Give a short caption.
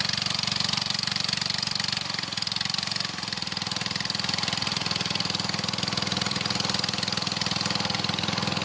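A small engine running steadily, an even, unbroken drone.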